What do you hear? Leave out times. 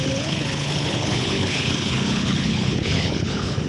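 Motorcycle engine running steadily on the road.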